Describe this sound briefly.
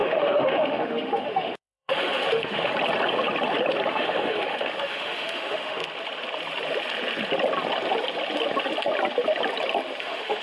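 Underwater sound picked up by the camera in its housing: a steady hiss of fine crackling and bubbling.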